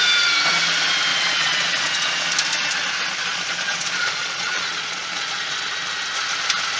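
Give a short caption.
Trophy truck's Chevrolet V8 racing engine heard from inside the cab, loud and revving hard, its pitch rising and falling through the gears.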